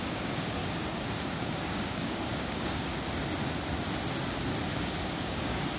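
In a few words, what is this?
rushing water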